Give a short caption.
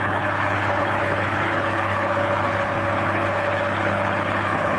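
Diesel engine of a Dynapac single-drum road roller running steadily at constant speed, a continuous hum that barely changes.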